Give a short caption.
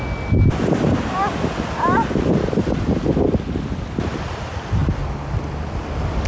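Surf washing on a beach.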